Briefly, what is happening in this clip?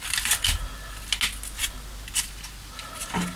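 Scattered small clicks, taps and light scraping from handling a smart plug's circuit board, a soldering iron and a spool of desoldering wick.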